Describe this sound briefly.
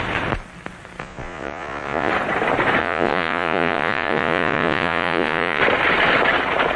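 Horse-drawn stagecoach travelling at speed.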